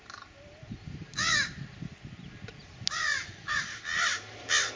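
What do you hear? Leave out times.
American crow cawing.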